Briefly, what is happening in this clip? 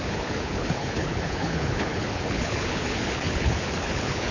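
Whitewater rapids of a mountain river rushing over boulders: a loud, steady roar of water.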